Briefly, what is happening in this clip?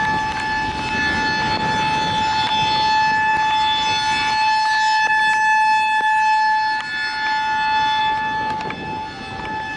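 High-pitched Federal Signal 2001-SRNB rotating electromechanical warning siren sounding a steady single-tone wail for a tornado warning.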